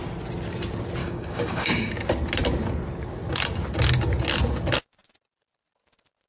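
Ratchet wrench clicking in short irregular bursts as it turns a wheel cylinder mounting bolt on a drum brake backing plate, stopping abruptly about four and a half seconds in.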